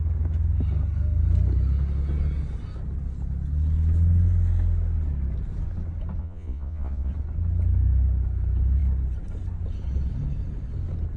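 Off-road vehicle's engine rumbling low as it drives, swelling louder and easing back several times.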